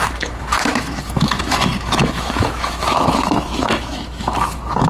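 Small cardboard box being opened by hand and a plastic cylinder puzzle and paper leaflet pulled out: cardboard and paper rustling with scattered clicks and knocks, the sharpest about a second in.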